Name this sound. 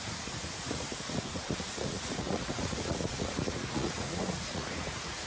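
pressure washer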